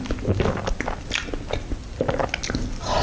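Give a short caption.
Close-miked eating of soft cream-filled crepe cake.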